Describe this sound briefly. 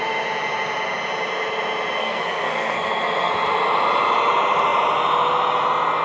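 Recorded Class 68 diesel locomotive engine sound played by an ESU LokSound decoder through an ESU speaker inside a Dapol model locomotive, running as the model hauls its wagons.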